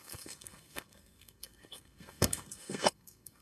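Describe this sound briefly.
Child chewing a piece of super-sour gum close to the microphone. Sharp, wet mouth noises come in clusters.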